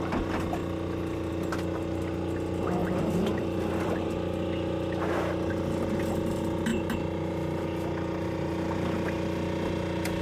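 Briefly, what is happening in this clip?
Steady hum of a small engine running on a fishing boat, with water running and dripping as wet mesh trap nets are hauled up over the side, and a few light knocks.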